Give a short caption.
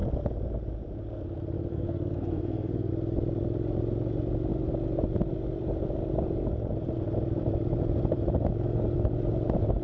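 Honda NC700's parallel-twin engine riding a dirt road, its pitch climbing in several stretches and dropping back between them as the throttle is eased or gears change, over many small knocks.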